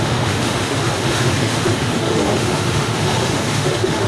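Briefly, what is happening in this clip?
Steady background noise, an even hiss with no distinct event standing out.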